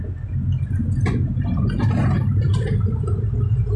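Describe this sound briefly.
Steady low rumble of a moving vehicle's engine and tyres heard from inside the cab.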